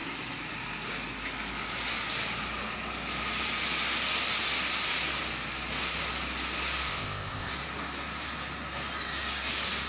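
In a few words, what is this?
truck engine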